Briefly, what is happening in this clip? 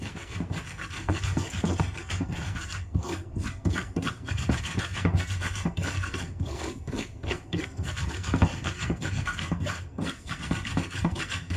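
Wooden pestle grinding spice paste in an unglazed clay mortar: continuous rhythmic rasping and scraping strokes of wood on clay.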